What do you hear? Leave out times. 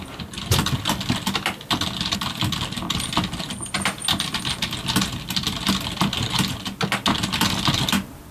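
Fast typing on a computer keyboard, a dense run of key clicks.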